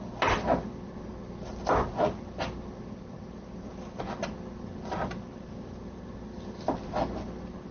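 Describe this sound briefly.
Chef's knife cutting the skin off a piece of fresh ginger on a cutting board.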